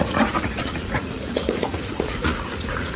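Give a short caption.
Garden hose nozzle spraying water onto wet concrete in a steady hiss, with Labrador puppies panting and snapping at the spray, making irregular splashes and clicks.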